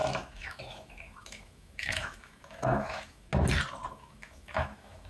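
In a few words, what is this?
slime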